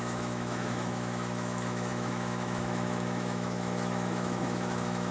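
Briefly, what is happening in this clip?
Aquarium pump humming steadily.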